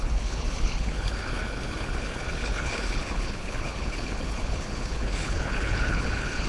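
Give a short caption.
Fast river water rushing and splashing around a canoe's hull through a riffle, with wind rumbling on the camera microphone.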